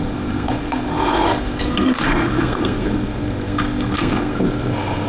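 Serving spoon clicking and scraping against a plate as shrimp in curry sauce are spooned around a mound of rice: a few light clicks, the loudest about two seconds in, over a steady low hum.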